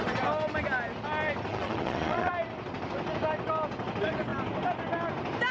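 Riders on a mine-train roller coaster yelling and whooping in short, rising-and-falling cries over the steady rumble and wind rush of the moving ride, the cries getting louder near the end.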